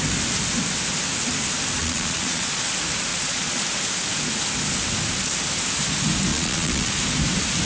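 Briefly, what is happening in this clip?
Steady rain falling, an even hiss throughout.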